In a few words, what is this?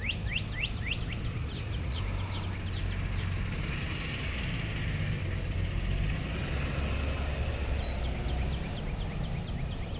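songbird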